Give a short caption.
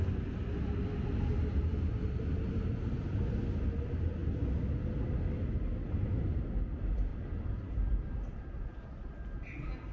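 Commuter electric train of the Gyeongui–Jungang Line running on the rails, heard inside the car.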